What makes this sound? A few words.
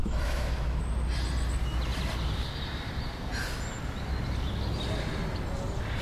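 breathing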